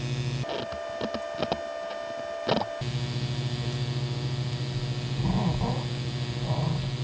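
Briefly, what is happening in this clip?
TIG welding arc on steel tubing, set at about 110 amps, buzzing steadily as a bead is run.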